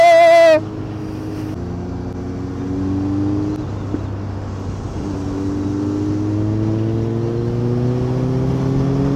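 A loud drawn-out shout, about a second long, at the start. Then a Kawasaki Z900's inline-four engine accelerating hard under wind noise: its pitch rises, drops at a gearshift about four seconds in, then climbs steadily through the next gear.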